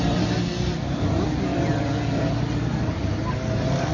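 Several 50cc two-stroke youth motocross bikes running on a dirt track, their engines revving with overlapping, wavering pitches.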